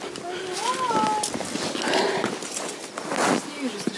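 A brief faint voice about a second in, its pitch rising and then falling, followed by two sharp clicks, the second one louder, near the end.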